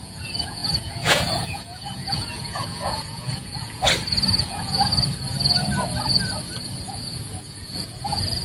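Marsh ambience: insects chirp in a steady pulsing trill, short bird calls come and go, and wind rumbles on the microphone. Two sharp snaps sound about three seconds apart.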